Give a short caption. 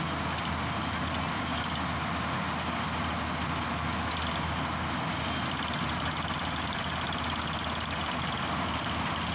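Crop Star NSG 930 combine harvester running at work, cutting and threshing paddy: a steady, loud machine drone, with a higher hiss that swells and fades a few times.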